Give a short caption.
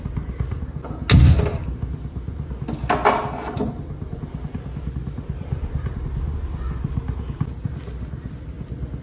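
Metal clunks of an aluminium milk pan being handled and set down on a gas stove's burner grate.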